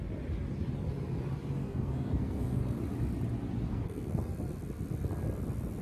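Road traffic: a motor vehicle's engine running close by, its steady hum fading out about three and a half seconds in, over a low rumble of road noise.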